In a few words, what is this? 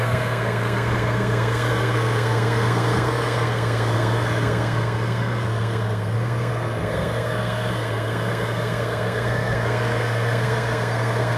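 feller buncher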